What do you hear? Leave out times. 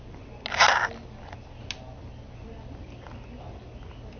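Cat pawing and clawing at a closed cupboard door to pry it open.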